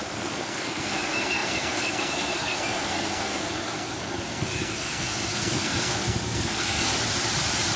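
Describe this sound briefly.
Steady rushing splash of many fountain jets falling into a shallow pool, mixed with wind blowing across the microphone in a sandstorm.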